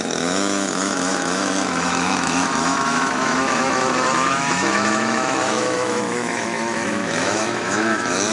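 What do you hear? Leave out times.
Engine and propeller of an 89-inch Slick aerobatic radio-controlled model airplane, revving up and down as the throttle is worked through hovers and low passes. The pitch rises and falls constantly, with several quick wavering swings.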